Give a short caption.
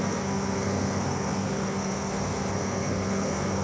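Spray booth's ventilation fans running: a steady hum with a constant low tone under an even rush of air.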